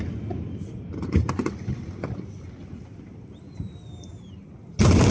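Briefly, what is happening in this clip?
Aerial fireworks shells bursting.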